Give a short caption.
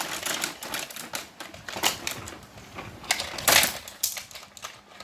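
Hard plastic toy elephants and a plastic toy truck and cage clattering and tapping against each other and on a tile floor as they are handled.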